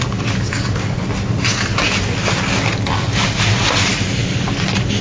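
Paper rustling and soft handling noises as a page of a hardcover picture book is turned, with a brief louder slap of the page about four seconds in, over a low steady hum.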